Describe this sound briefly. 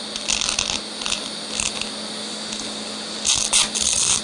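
TIG welding arc brazing cast brass with silicon bronze filler rod: a low steady hum under loud hissing, crackling spells that come and go as the heat is raised. Two short spells come early.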